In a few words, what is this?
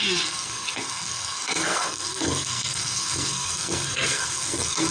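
frying onions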